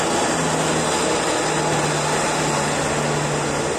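Diesel engine of a coach bus running steadily as the bus pulls away, its engine note dropping slightly about one and a half seconds in and slowly fading.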